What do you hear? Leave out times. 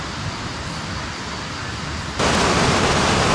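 Steady rushing noise of running water with no distinct events.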